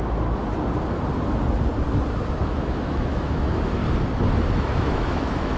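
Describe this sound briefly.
Steady low rumble of vehicle noise.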